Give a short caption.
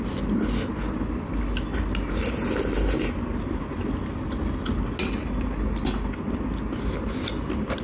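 Close-miked chewing and eating of ramyun noodles and fried pork belly, with scattered sharp clicks of a metal spoon and chopsticks against a ceramic bowl.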